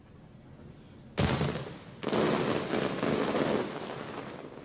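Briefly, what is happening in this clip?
Aerial fireworks bursting.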